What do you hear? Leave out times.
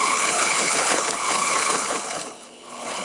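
Sailrite LSZ1 zigzag walking-foot sewing machine running in stitching runs through the sail fabric.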